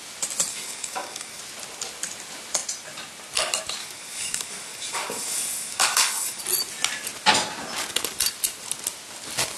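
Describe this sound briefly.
Scattered sharp clicks and knocks with some rustling, from equipment being handled at a speaker's table while the next presenter sets up.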